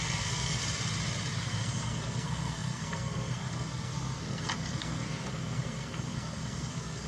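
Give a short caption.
Diesel engines of Komatsu and Cat mini excavators running steadily as they dig, a low continuous engine hum.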